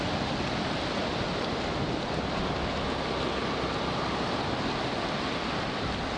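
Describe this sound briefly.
Sea surf washing up over a sandy beach at the water's edge.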